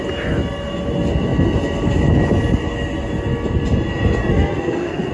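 Long Island Rail Road electric commuter train passing close by: a steady rumble of wheels on the rails, with a faint steady high whine over it.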